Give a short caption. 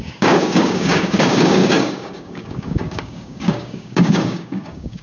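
A brick hitting a detached Chrysler car door's sheet-metal panel.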